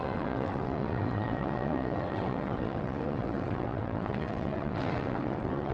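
Indistinct background chatter of spectators over a steady outdoor hubbub at an athletics track, with no starting gun yet.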